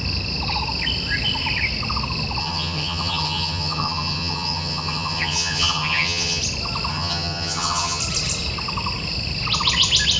中路坑, 桃米里 - Sound of insects and birds
In the woods, Sound of insects, Bird sounds
Zoom H2n MS+XY